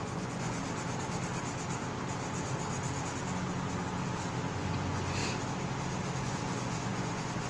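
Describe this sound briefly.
Pink crayon rubbing back and forth on paper, shading in a drawing with steady scratchy strokes and a few faint taps.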